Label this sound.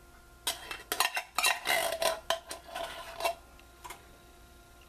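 can and bowl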